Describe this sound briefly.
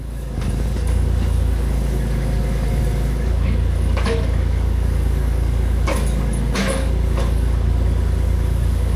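Backhoe loader's engine running steadily under working load as the hydraulic arm digs out and shoves over a lemon tree.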